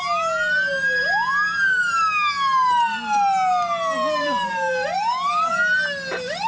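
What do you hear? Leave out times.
Sheriff's patrol car sirens wailing. Each sweep rises quickly.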